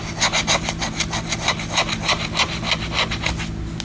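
Metal scratching tool scraping the coating off a lottery scratch-off ticket in quick, short strokes, about four a second, that stop shortly before the end.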